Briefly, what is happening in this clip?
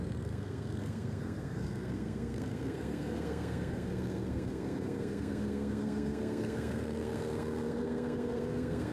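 Motorcycle engine running while riding along a road, over steady road noise.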